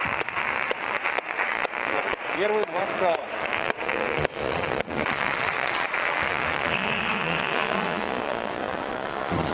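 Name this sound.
table tennis ball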